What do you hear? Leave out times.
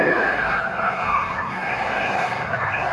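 Several fire truck sirens wailing at once, their rising and falling cycles overlapping out of step as the trucks pass.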